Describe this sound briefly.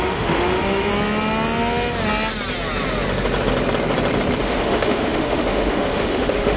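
Small two-stroke Go-ped scooter engines.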